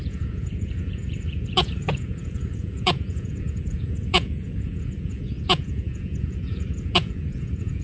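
Watercock giving short, sharp calls, one every second or so, over a steady low rumble.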